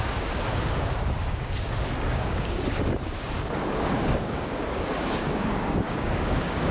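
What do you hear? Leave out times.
Rushing, churning water at a kayak play spot, heavily buffeted by wind noise on the microphone.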